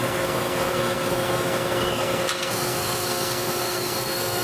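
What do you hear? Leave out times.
KOMO CNC router cutting UHMW plastic sheet: a steady spindle whine with the hiss of cutting and dust extraction.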